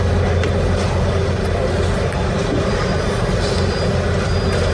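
Steady low hum and hiss of a large store's indoor ambience, with a few faint clicks.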